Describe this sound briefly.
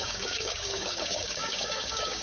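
Tap water running in a steady stream into a plastic colander of split moong dal, splashing and churning as the lentils are rinsed.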